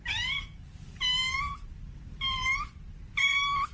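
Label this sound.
cat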